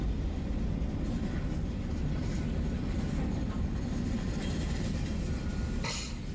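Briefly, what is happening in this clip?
Freight cars of a manifest train rolling past: a steady, loud rumble of steel wheels on rail.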